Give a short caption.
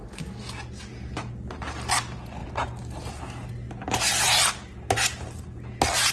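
Knife blade scraping diced raw chicken off a flexible plastic cutting board into a nonstick frying pan: a series of short scrapes and soft taps.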